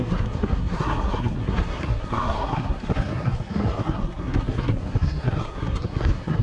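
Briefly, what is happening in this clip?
Running footfalls on asphalt with a jostling, body-worn action camera: a fast, continuous patter of knocks over a heavy rumble of wind and handling on the microphone.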